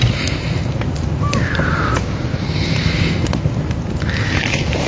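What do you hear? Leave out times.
A freshly lit campfire of dry grass and sticks crackling, with scattered small snaps and pops.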